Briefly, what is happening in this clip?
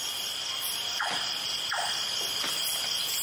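Night-time rainforest insect chorus: crickets trilling steadily at a high pitch, with a few short falling calls from other animals.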